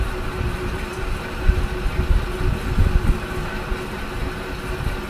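Low, uneven rumbling background noise with a faint steady hum running through it.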